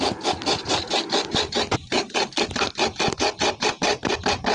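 Fresh coconut flesh being grated by hand from a coconut half: quick rhythmic rasping strokes, about four or five a second, with a brief pause about two seconds in.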